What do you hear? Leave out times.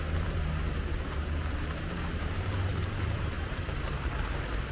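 Steady rain on a city street, with traffic on the wet road.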